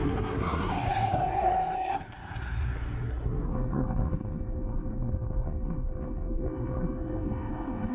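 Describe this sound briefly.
Sportbike riding with heavy wind rush on the rider's camera over a steady engine note, which drops in steps as the bike slows toward an intersection.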